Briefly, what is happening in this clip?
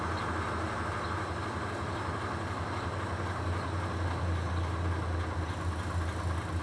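Diesel engine of an old Iveco Magirus fire truck idling, a steady, deep, even running.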